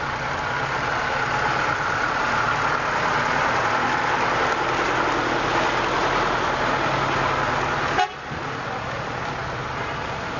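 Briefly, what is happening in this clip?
Off-road vehicle engine running steadily.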